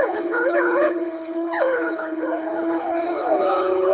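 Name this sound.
wolf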